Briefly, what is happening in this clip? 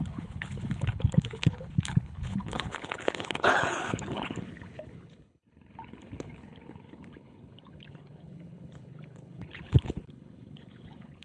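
Muffled sloshing and gurgling of sea water around a camera moved in and out of the water, with scattered splashes and pops.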